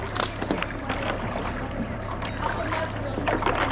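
Shallow river water lapping and splashing close to the microphone, with scattered small splashes and drips.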